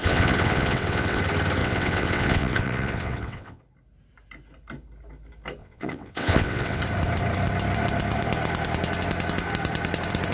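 Stihl BR 400 backpack blower's two-stroke engine, spun over with a cordless drill on the starter, catches and runs loud for about three seconds, then cuts out. After a few clicks it fires again about six seconds in and keeps running steadily with its throttle held open, with a rapid, even pulsing to its beat.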